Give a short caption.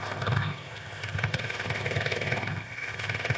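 Electric scroll saw starting up and running, its reciprocating blade cutting a block of wood fed by hand: a steady low hum with a rasping saw noise over it that swells and fades as the cut goes on.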